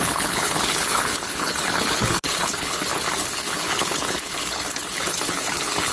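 Breaded chicken pieces deep-frying in hot oil: a steady, dense sizzle of bubbling oil with fine crackles, broken for an instant about two seconds in.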